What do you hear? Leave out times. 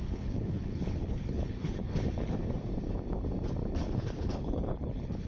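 Passenger train running, heard from the open doorway of a moving coach: a steady rumble of wheels on rail with scattered short clicks and knocks.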